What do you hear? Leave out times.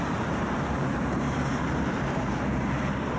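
Tram ride heard from inside the car: wheels running on the rails under a steady rumble, with the electric traction motors whining.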